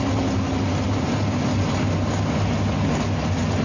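Chevrolet Chevelle SS drag car's engine running steadily, with no revving, as the car rolls slowly forward.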